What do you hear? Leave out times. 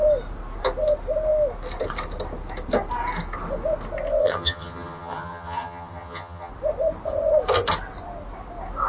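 Spotted dove cooing in a run of short, low, quickly repeated coos, the 'thúc gù' calling style of a decoy dove. Sharp clicks are scattered throughout.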